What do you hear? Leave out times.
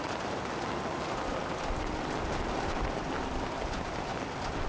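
Heavy rain falling steadily.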